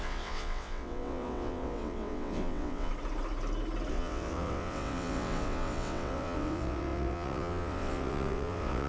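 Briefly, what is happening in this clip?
Ford 550 backhoe's diesel engine running.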